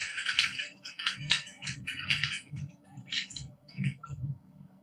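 Computer keyboard typing: a run of irregular keystroke clicks, quick at first, then sparser, stopping a little before the end.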